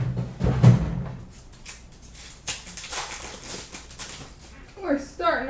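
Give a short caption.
Hands opening a cardboard hobby box of 2015-16 Fleer Showcase hockey cards and tearing into the packs.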